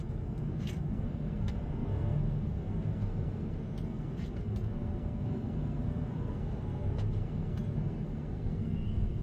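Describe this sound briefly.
Freightliner Cascadia semi truck on the move: a steady low rumble of engine and road noise.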